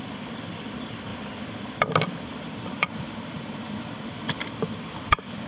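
Kitchen knife chopping a carrot on a wooden board: about seven sharp, unevenly spaced chops, starting about one and a half seconds in, over a steady background hiss.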